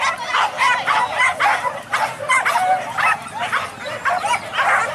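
A pack of boar-hunting dogs yelping and barking excitedly, short high calls overlapping one after another, several a second without a break.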